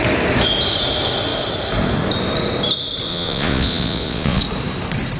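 Basketball being played on a hard court: sneakers squeaking in many short, high squeals, a few ball bounces, and a background hubbub of crowd voices.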